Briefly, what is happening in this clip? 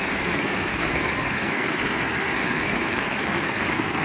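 Heavy rain falling in a steady, unbroken downpour.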